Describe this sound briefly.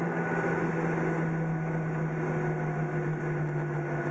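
Cabin noise of a Boeing 737 taxiing, heard from a seat over the wing: the jet engines run at low taxi power with a steady hum whose pitch shifts slightly a few times.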